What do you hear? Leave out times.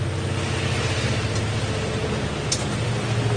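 Bus engine and cabin noise heard from inside a moving bus: a steady low drone.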